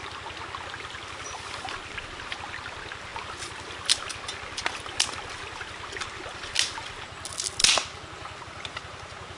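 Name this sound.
stones and sticks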